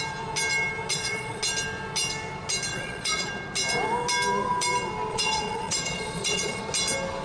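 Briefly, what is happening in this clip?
Chicago and North Western bi-level passenger train rolling slowly up to and past the listener.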